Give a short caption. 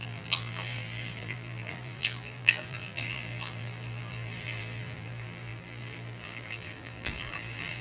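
A man chewing and biting naan bread, with scattered small mouth clicks, over a steady low hum.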